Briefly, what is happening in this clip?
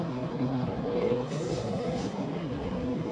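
Electric passenger train running past: a steady wash of wheel-on-rail noise with a faint low hum and a higher hum that come and go.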